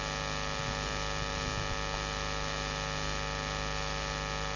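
Steady electrical mains hum, a constant buzz made of many stacked tones.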